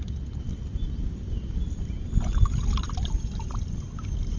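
Lake water sloshing and trickling around a person standing in it, with a few small splashes a couple of seconds in, over a steady high-pitched hum.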